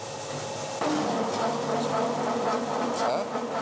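An animal-feed pellet mill starting up about a second in, then running with a loud, steady machine sound over the lower hum that came before.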